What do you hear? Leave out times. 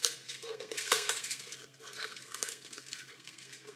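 Kitchen shears snipping and crunching through the bones along a raw turkey's backbone, in irregular cracks and snips, with the aluminium foil under the bird crinkling.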